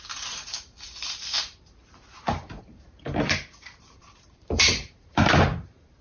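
Fillet knife and kitchen shears working a perch on a plastic cutting board: a brief rasping scrape, then four sharp snips and clacks, the last two the loudest.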